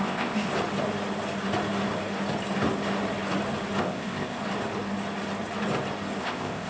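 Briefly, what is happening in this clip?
Beko WMB 51441 front-loading washing machine starting up: the drum motor begins with a steady hum and the drum tumbles wet laundry, with water sloshing and irregular soft knocks.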